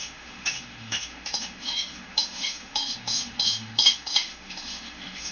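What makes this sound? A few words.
cookware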